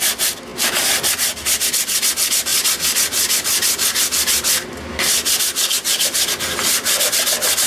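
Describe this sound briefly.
Sandpaper rubbed by hand over the rusted sheet-metal top of an electrical box in rapid back-and-forth strokes, with a few short pauses. It is scuffing off rust to prepare the surface for bonding.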